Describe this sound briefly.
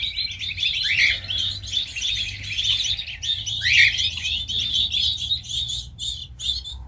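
Canaries chirping and twittering: a dense, unbroken run of quick high notes.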